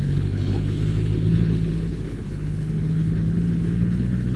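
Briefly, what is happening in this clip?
Growler M1161 military vehicle driving past.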